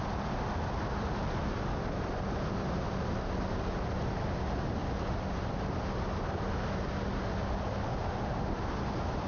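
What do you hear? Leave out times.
Motorcycle cruising at a steady highway speed: a constant engine hum at even revs under a loud, steady rush of wind and road noise.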